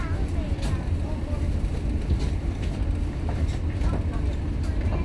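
A passenger ferry's engines running with a steady low rumble, heard on deck, with faint voices in the background.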